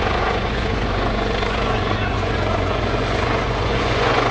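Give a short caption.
AgustaWestland AW139 twin-turboshaft helicopter flying past, with a steady rotor and engine noise that holds even throughout.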